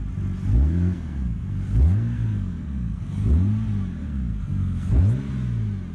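BMW 328i's 3.0-litre straight-six, breathing through a newly fitted open cone air filter, being revved in quick blips: the engine note rises and falls again about every second and a half.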